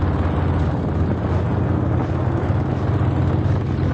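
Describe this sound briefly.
Motorcycle engine running at a steady cruising speed on the move, with wind and road noise; the pitch holds level with no revving.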